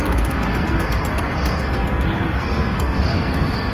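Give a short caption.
Domestic pigeons cooing faintly over a steady low rumble.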